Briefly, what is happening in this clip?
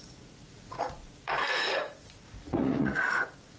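Glass shot glasses and a bottle being handled on a wooden tabletop while drinks are mixed: scattered clinks and knocks of glass on wood, with stretches of liquid pouring.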